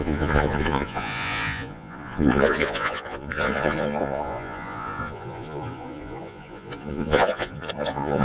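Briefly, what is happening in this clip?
Scuba divers breathing through regulators underwater.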